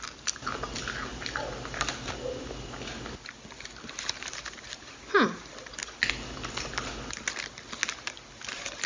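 A person chewing a hard, rock-like lump of edible clay, with faint crunching clicks. About five seconds in there is a brief hum that falls in pitch.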